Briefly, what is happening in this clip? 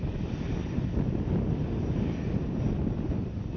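Airbus A321 jet engines running at taxi power as the airliner rolls past: a steady rumble with a faint high whine over it.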